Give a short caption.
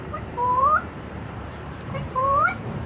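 African grey parrot making two short rising calls.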